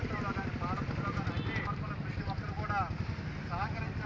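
Men shouting protest slogans in raised voices, over a steady low engine rumble like a motorcycle idling close by.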